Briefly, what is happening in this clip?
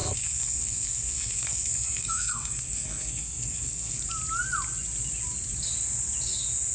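Outdoor ambience: insects droning steadily with birds chirping.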